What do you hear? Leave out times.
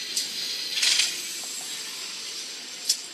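San Francisco cable car running along its track.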